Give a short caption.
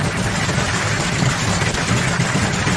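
Heavy thunderstorm rain beating against glass, a steady dense hiss with a low rumble underneath.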